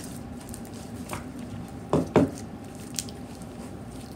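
Homemade glue slime being kneaded and squeezed by hand, giving faint sticky squishes, with two louder short squelches close together about two seconds in.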